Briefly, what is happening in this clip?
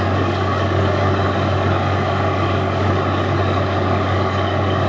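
Truck-mounted borewell drilling rig running at full load: a steady, unbroken engine and air-compressor drone with a loud rushing hiss over it as compressed air blows water up out of the borehole.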